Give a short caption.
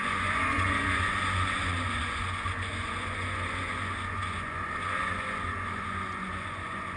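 Snowmobile engine running under way, its pitch rising and falling with the throttle.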